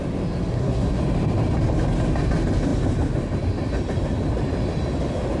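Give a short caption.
Freight train's tank cars, hoppers and gondolas rolling past close by: a steady rumble of steel wheels on rail, swelling and easing as the cars go by.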